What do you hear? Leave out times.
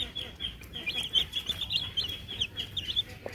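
Many chicks peeping continuously in a dense, high-pitched chorus of short chirps.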